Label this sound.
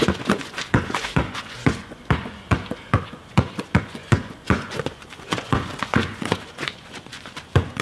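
taps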